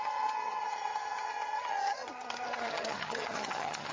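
A welcoming crowd cheering, with several long drawn-out shouts held for about two seconds that then slide down in pitch, and clapping building up in the second half.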